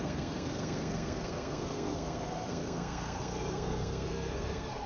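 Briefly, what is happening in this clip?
Sodi RT8 rental go-kart engine at racing speed, heard from the kart itself. Its pitch climbs on the straights and falls back each time the driver lifts for a corner, several times over.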